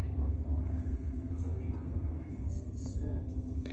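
Low, uneven rumble of wind buffeting the microphone during typhoon weather, with a faint steady hum beneath it.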